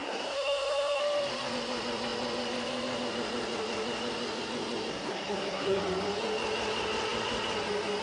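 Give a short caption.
Razor electric dirt bike's motor whining at full throttle as the rear tire spins against a tile floor in a burnout.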